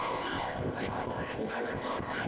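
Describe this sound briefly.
Children shouting and calling out to each other.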